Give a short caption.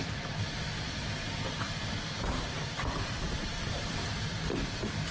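Large cardboard box being turned and handled on a granite countertop: several knocks and scrapes of cardboard.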